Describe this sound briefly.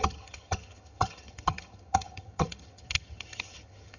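Hatchet chopping into a log.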